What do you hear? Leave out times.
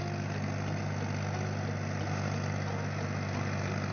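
Mahindra tractor's diesel engine running steadily as the tractor drives through deep paddy-field mud on iron cage wheels.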